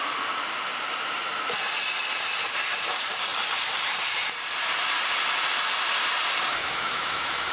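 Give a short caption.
CNC plasma cutter's torch hissing loudly as the arc and gas jet cut steel sheet. The hiss comes in louder and quieter stretches, with brief dips where a cut ends and the next begins.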